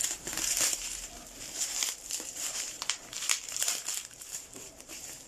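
Bubble-wrap packing rustling as it is pulled and torn open by hand, with irregular sharp crackles.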